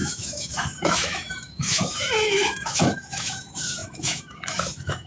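Hands scooping and crumbling dry, lumpy sand-and-cement mix in a plastic tub: irregular gritty rubbing and crunching as handfuls are squeezed and let fall back. A short animal call sounds faintly in the background about halfway through.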